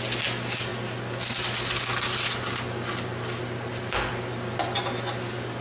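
The corner of a thin metal ruler scratching along the plastic skin of fanfold foam insulation board, piercing the top layer to score a cut line. A few sharp clicks come in between, the loudest about four seconds in.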